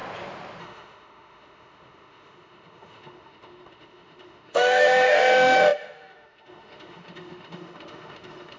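Steam whistle of a narrow-gauge steam locomotive, most likely Baldwin 608: one loud blast of about a second, several notes sounding together, near the middle. Around it the locomotive is heard more quietly as it runs past, with faint ticking from the train on the rails.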